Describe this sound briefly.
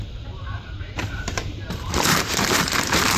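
Wrapping paper being torn and crumpled by a toddler's hands.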